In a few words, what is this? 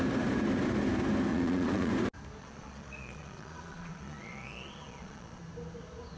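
train station ambience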